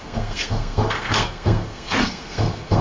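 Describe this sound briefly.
Handling noises as small objects and paper packaging are moved about on a hard surface.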